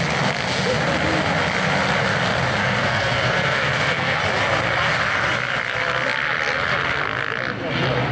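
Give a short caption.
A gate full of motocross bikes revving.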